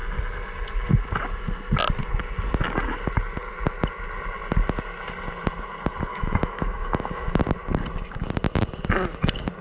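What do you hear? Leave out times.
Muffled underwater sound through a camera housing: irregular knocks, clicks and scrapes as a rope is hauled off the coral, over a steady hum of several tones.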